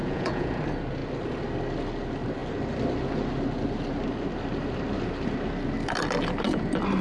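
Motor yacht's engines running steadily at low speed, heard from the foredeck, with a brief cluster of sharp knocks and clatter about six seconds in.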